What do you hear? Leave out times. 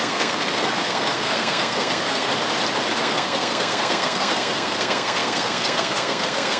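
Steady rain falling, a constant even hiss with no change throughout.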